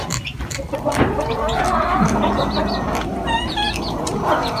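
A group of kittens and young cats feeding together: wavering growls and mews over the food, with small chewing clicks and short high chirps.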